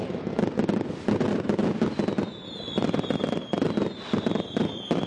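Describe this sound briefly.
Fireworks display: a dense, rapid crackle of many small bangs from crackling stars and bursting shells.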